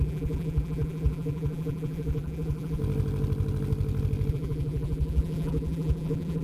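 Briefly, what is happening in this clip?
Subaru Impreza WRX's turbocharged flat-four engine idling steadily through an HKS Hi-Power exhaust, heard right at the tailpipe.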